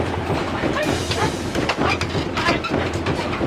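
Rapid, irregular clattering and knocking on a bamboo film set as a fight stunt is performed, as feet and bodies hit the bamboo floorboards and furniture, with a few brief shouts.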